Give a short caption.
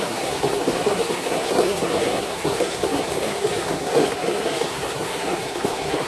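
A boat's engine runs steadily with an even hum of a few held tones, while the boat moves slowly out through a canal lock.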